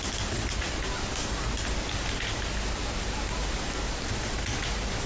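Typing on a computer keyboard: a handful of faint, irregularly spaced keystrokes.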